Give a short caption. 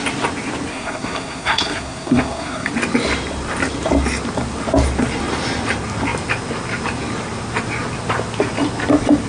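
Wooden chopsticks clicking against a ceramic rice bowl as rice is shovelled up, the bowl ringing briefly with each tap.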